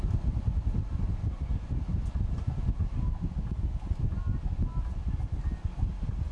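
Heavy, uneven low rumble of a bus driving along, as heard by a passenger on board.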